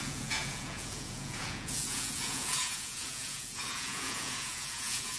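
Steam hissing and sizzling off hot metal moulds for PVC soft-rubber parts as they are cooled after the curing oven. It swells to a loud, steady hiss about one and a half seconds in.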